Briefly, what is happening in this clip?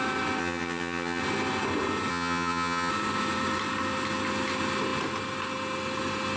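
Toolmex TUR 560 M engine lathe running: a steady mechanical drone from the motor and geared drive with several constant whining tones.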